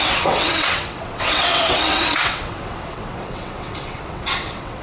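Electric drill boring holes in timber in two short runs, each about a second long, with a brief pause between them. A single light knock comes near the end.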